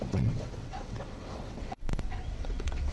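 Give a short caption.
Handling noises as sneakers are put on.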